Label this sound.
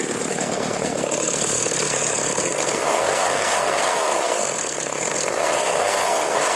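chainsaw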